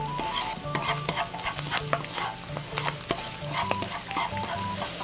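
Chopped preserved radish sizzling steadily in hot sesame oil in a nonstick wok as it is frying until golden. Wooden chopsticks stir it, with scattered sharp clicks as they tap and scrape the pan.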